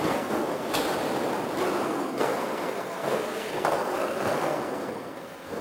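Several dull thumps of wrestlers striking and stepping on the ring, about a second or so apart, over a steady rumbling background noise.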